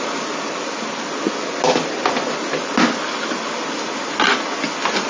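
Light knocks and taps of a hand and omelettes against a metal cooking pot as omelettes are set onto layered biryani rice. There are three louder knocks about a second apart, with smaller taps between, over a faint steady hiss.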